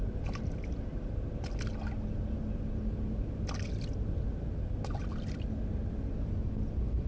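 Shallow salt-pan water splashing and sloshing in about five short bursts, spread a second or more apart, over a steady low rumble.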